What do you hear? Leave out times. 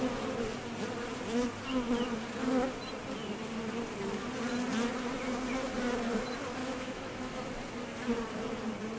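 Many honey bees buzzing at a hive entrance as they take off and land: a steady, wavering drone that swells louder several times.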